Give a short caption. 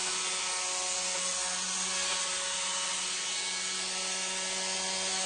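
Ryobi electric sheet sander running against a wooden door frame.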